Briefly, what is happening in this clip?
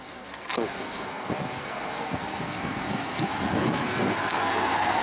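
A road vehicle passing close by.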